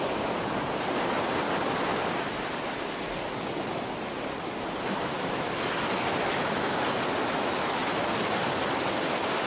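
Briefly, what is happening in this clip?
Shallow sea water and wave surge picked up by a camera underwater.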